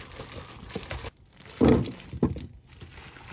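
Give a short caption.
Gloved hands tossing cut radish chunks with red chili seasoning paste in a stainless steel bowl.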